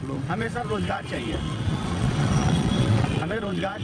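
Road traffic: a motor vehicle passes close by, its low engine rumble swelling and fading in the middle, over a man's voice.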